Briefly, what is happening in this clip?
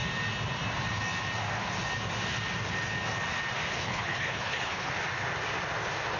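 Boeing 737-800's CFM56-7B turbofan engines spooling up to takeoff thrust.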